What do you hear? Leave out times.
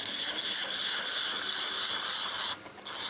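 Hand-cranked ice auger boring through ice, its blades rasping steadily against the ice in long stretches broken by a few brief pauses.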